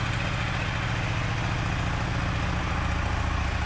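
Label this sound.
motorcycle engine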